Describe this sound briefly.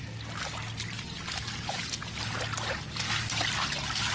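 Shallow water splashing and trickling as someone wades and gropes through flooded grass and plants, in many short irregular splashes, over a steady low hum.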